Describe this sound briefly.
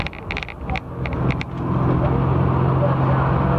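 Neoplan AN440 transit bus running at freeway speed, heard from inside the cabin: a steady engine and road drone.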